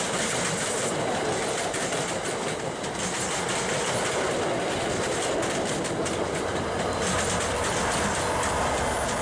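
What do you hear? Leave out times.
Passenger train going by with a rushing rumble of wheels on rail.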